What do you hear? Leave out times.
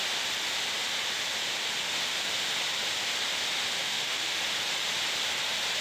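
Steady heavy rain falling, a dense even hiss.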